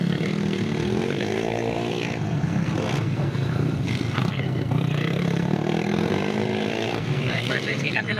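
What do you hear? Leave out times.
Underbone motorcycle engines running and revving around a dirt track, their pitch rising and falling, with voices of a crowd mixed in.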